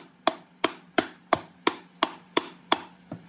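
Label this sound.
impact driver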